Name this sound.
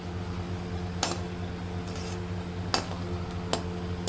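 spatula and pan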